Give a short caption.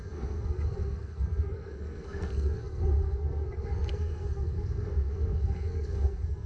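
Wind buffeting the camera's microphone in a constant low rumble over rushing water as a Hobie Cat 16 catamaran sails at speed through chop. Sharp slaps of spray hit the camera several times.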